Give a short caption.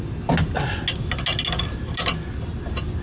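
Socket ratchet clicking in short, irregular runs as the jam nut under a weight distribution hitch head is tightened.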